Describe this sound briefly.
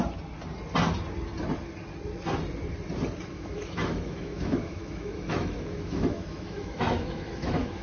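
Ruhle IR56 meat injector running.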